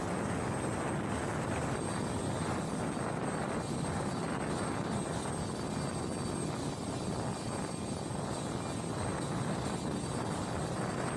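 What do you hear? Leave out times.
MH-60R Sea Hawk helicopter turbine noise.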